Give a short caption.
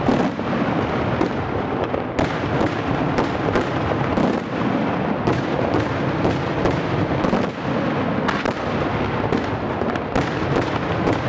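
Daytime fireworks barrage: a dense, rapid run of bangs and crackling.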